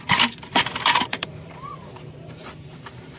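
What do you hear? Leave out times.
Short-handled digging tool chopping and scraping into packed crawl-space soil in irregular strokes.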